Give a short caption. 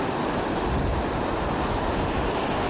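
Surf washing onto the beach: a steady rush of breaking waves, with wind buffeting the microphone.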